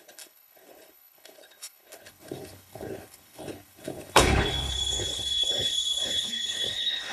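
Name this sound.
sound effects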